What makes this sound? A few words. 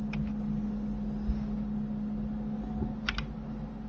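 computer keyboard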